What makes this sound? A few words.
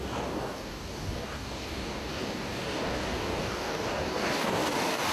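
scuba bubbles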